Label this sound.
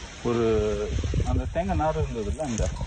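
speech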